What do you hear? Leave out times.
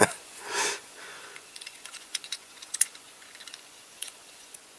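Scattered light clicks and taps of small parts being handled and fitted while reassembling a die-cast toy car.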